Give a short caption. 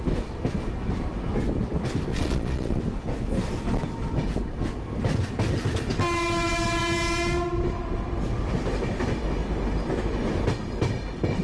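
Passenger train running into a station: a steady rumble of wheels on rails with a constant clatter of clicks over the rail joints and points.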